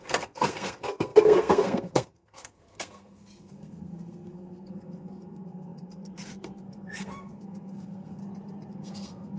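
Frozen snacks rattling and rustling as they are tipped from a plastic packet into an air fryer basket, then a single click. About three seconds in, the air fryer's fan starts and runs with a steady hum.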